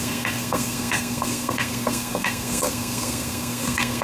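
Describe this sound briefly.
Hand screwdriver turning a screw into the wooden base of a spinning wheel.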